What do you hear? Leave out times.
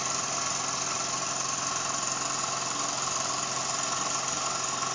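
Wilesco D10 toy steam engine running steadily under steam pressure, its piston turning the flywheel and a small dynamo, making a continuous, even hissing whir.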